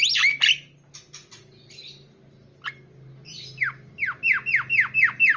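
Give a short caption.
Male Javan myna calling in a loose, varied run.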